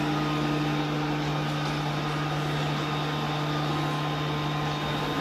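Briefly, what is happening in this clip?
LG Hom-Bot robot vacuum cleaner running as it drives across a wooden floor: a steady motor hum under an even hiss of suction and brushes.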